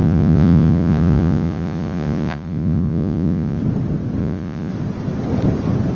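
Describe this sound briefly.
Wind buffeting the microphone.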